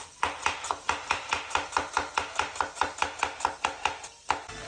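Chef's knife slicing an onion thinly on a wooden cutting board: quick, even chops, about five a second, with the blade knocking on the board each stroke. The chopping stops near the end, with one last chop after a short pause.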